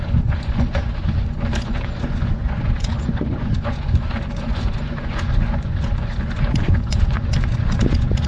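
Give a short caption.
Mountain bike riding over a rocky dirt road: many small clicks and rattles from the bike and loose stones over a steady low rumble.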